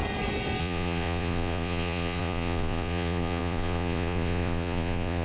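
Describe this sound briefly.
Indian Railways train running at speed, heard from an open coach doorway: steady wheel and rail noise with clickety-clack, while the locomotive's horn sounds five blasts of varying length.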